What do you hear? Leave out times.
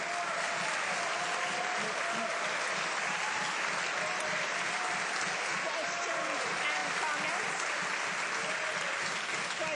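A chamber of parliament members applauding steadily after a speech, with voices calling out under the clapping.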